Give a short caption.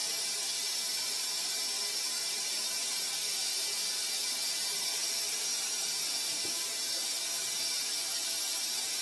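Flex-shaft drain-cleaning machine running, its motor spinning the cable inside a clogged sink drain pipe.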